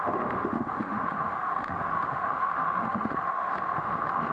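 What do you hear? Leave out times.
Underwater reef ambience heard through a camera underwater: a steady hiss with a constant, irregular crackle of sharp clicks.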